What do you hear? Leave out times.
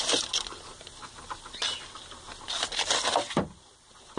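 Handling noise: scattered short knocks, clicks and rustles as the wooden record cabinet and the phone are moved about.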